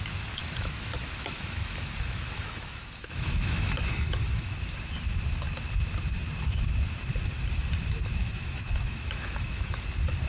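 Outdoor trail-camera ambience with white-tailed deer grazing close by: scattered soft clicks over a steady low rumble, two faint steady high tones, and brief high chirps. The rumble steps up suddenly a little over a third of the way in.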